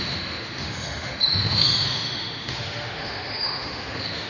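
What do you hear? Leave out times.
Indoor youth football game in a sports hall: the ball being kicked and bouncing on the wooden floor, with players shouting, all echoing in the hall.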